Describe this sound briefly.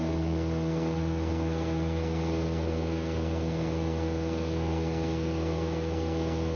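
Light aircraft's engine and propeller at takeoff power, heard from inside the cockpit: a loud, steady drone through the takeoff roll and lift-off.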